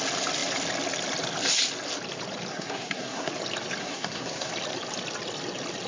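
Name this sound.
pouring detergent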